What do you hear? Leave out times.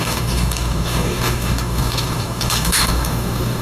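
A long-reach utility lighter clicking as its trigger is pulled.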